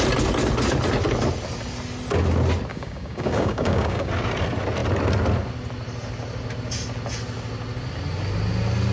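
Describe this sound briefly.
Freightliner M2 McNeilus rear-loader garbage truck working: the engine speeds up and drops back for the hydraulic cart tipper and packer.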